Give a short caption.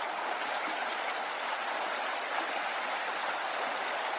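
Steady rushing of a stream, an even wash of running water that neither starts nor stops.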